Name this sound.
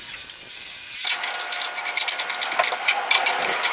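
hand tool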